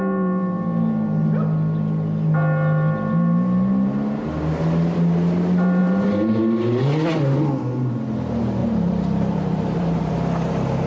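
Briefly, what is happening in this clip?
Ferrari F430's V8 engine revving and pulling hard.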